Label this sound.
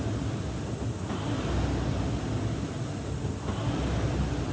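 rowing machine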